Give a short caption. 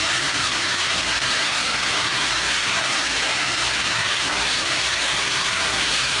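Steady, even industrial roar of a furnace plant, unchanging throughout.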